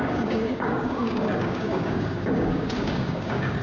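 Footsteps thumping on a stage floor as actors walk off, a few separate knocks over children's voices in a large hall.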